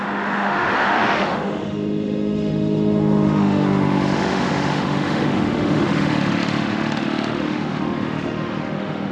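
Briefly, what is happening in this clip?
Road traffic passing on a highway: several vehicles go by one after another, their tyre noise swelling and fading.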